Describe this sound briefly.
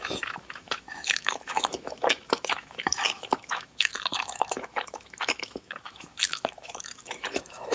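Close-miked chewing of instant noodles: a steady run of wet mouth clicks and squishes.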